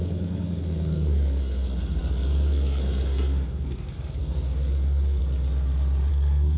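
Off-road rock-crawler buggy's engine running under load as it crawls up a steep rock chute. It dips briefly a little past three and a half seconds in, then pulls steadily again.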